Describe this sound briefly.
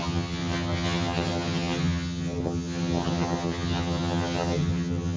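Wind rushing over an action camera's microphone during a descent down a ski slope, with the hiss of snow sliding underfoot.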